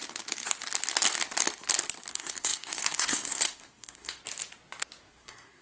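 Clear plastic wrapping crinkling and crackling as a metal motherboard I/O shield is unwrapped and handled, dense for about three and a half seconds, then a few fainter scattered clicks and taps.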